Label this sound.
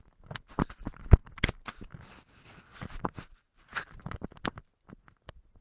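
camera handling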